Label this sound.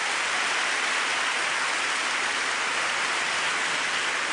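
crowd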